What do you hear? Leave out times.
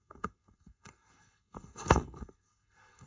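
Banknotes being handled: irregular rustling and light clicks of paper notes being moved and shuffled.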